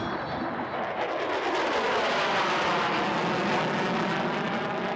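B-1B Lancer bomber's four afterburning turbofans at full afterburner on a climbing pass: a loud rushing jet noise with a slowly sweeping, phasing sound. It swells over the first couple of seconds and eases slightly near the end.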